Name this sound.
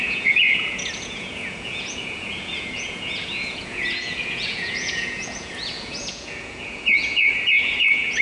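bird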